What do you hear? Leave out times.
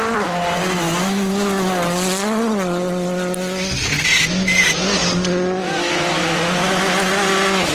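Turbocharged rally cars driven hard on a gravel stage, one after another: each engine revs up and drops again and again through quick gear changes and lifts off the throttle, with tyres scrabbling on the loose surface.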